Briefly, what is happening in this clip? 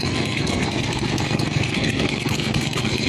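Motor vehicle engine running steadily at speed, with road and wind noise, loud and unbroken.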